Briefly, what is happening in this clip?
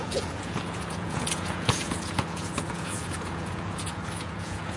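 Basketball being dribbled on an outdoor court, with scattered sharp bounces and players' running footsteps, over a steady low hum.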